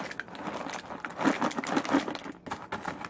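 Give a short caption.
Cereal poured into a metal pan in rattling bursts.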